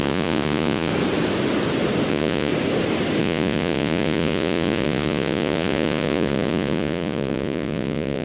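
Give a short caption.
Ocean surf breaking and washing up a sandy beach.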